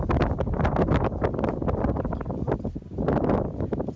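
Wind buffeting the microphone, loud and uneven, with a heavy low rumble.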